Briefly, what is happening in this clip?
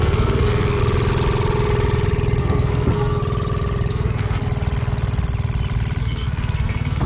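An engine running steadily.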